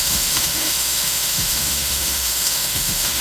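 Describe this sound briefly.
Chicken thigh and green onion skewers sizzling steadily in hot oil in a frying pan, with a few light clicks of metal tongs against the skewers and pan.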